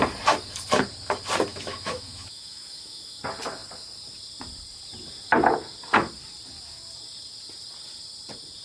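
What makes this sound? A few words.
hand plane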